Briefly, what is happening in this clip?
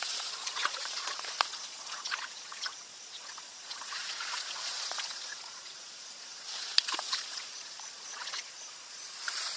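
Hands splashing and working through shallow muddy water and soft mud, feeling for fish, in irregular spells with small sharp splashes.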